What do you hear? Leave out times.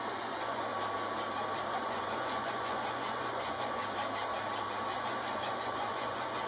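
Hacksaw cutting through a nylon bush held in a vice, in quick even strokes, splitting the bush into two halves.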